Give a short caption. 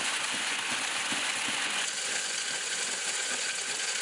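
Dried soybeans pouring through a wooden hand-cranked winnowing machine and pattering into a bamboo basket, with the machine's fan running.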